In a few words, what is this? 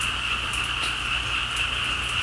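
insect chorus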